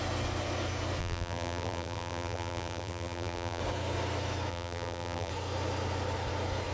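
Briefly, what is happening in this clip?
A steady low drone that holds without a break, with a fainter higher hum over a light hiss.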